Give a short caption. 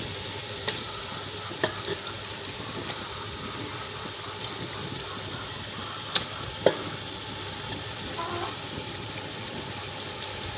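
Chicken pieces frying in oil and onion-tomato masala in a metal cooking pot: a steady sizzle, with a steel ladle stirring and scraping against the pot.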